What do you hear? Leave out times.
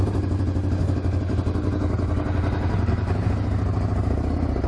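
Ducati Scrambler 1100's air-cooled L-twin engine running as the motorcycle pulls away, revs rising and falling.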